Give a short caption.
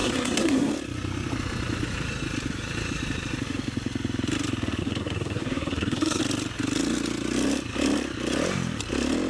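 KTM 350 SX-F motocross bike's single-cylinder four-stroke engine under way, revving up and falling back again and again with the throttle. Short knocks and rattles from the bike over the rough track come in the later part.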